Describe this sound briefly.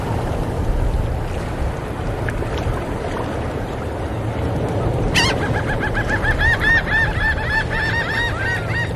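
Birds calling over steady outdoor background noise.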